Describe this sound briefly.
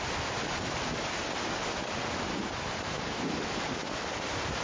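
Wind buffeting the microphone of a camera on a moving bicycle: a steady rushing noise.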